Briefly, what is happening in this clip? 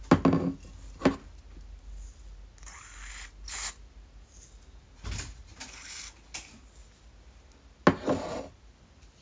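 Hair being styled by hand: scattered short rustles and clicks, with a few brief hissing stretches.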